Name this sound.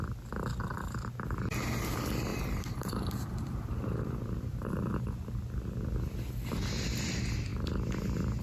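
cat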